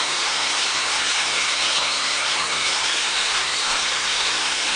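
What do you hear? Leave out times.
Steady rush of flowing stream water, with a couple of light clicks.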